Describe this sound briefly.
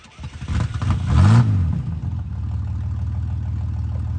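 1983 GMC S15 pickup's engine cold-starting.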